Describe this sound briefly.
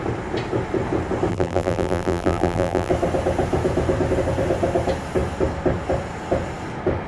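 Kintetsu 1021-series electric train (Hitachi GTO inverter) running, heard from on board.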